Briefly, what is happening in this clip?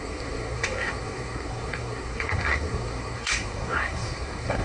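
Mechanical clicks from handling a Smith & Wesson SD40 VE pistol.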